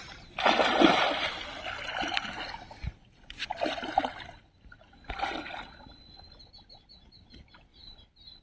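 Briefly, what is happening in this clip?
Water sloshing and splashing as a man wades into a shallow creek.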